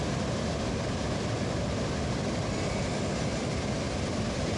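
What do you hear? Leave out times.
Steady rush of floodwater spilling over the surplus weir of a full lake tank and churning in whitewater below.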